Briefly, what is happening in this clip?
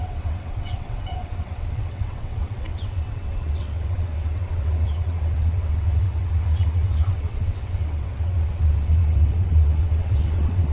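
Low, steady engine rumble of an approaching CFR 'GM' diesel-electric locomotive, growing gradually louder as it nears.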